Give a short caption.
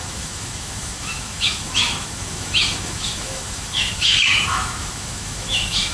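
Mynas and house crows in a foraging flock giving scattered short, faint calls.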